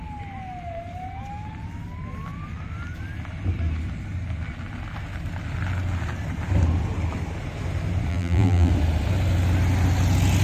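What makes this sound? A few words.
siren, motorcycle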